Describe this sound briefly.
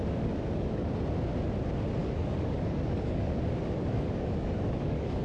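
Steady, loud rush of airflow over a camera mounted outside on the wing of a Socata TB20 light aircraft in cruise, mixed with the aircraft's engine and propeller noise.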